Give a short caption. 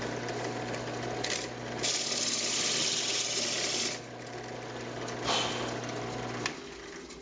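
Drill press running with a spindle sanding drum, the drum rasping against the inside of a sheet-metal cylinder in three long passes to roughen its inner wall.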